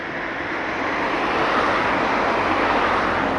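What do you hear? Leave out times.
Jet engines of an Airbus A330 Voyager tanker rolling down the runway after landing.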